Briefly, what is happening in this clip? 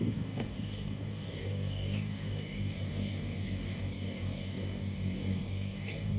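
Diesel engines of Kubota mini excavators running in a steady low hum while they dig and level sand, with a few faint clicks and clanks from the working arms.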